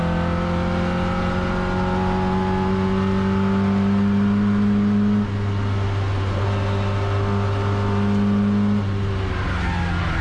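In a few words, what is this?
race car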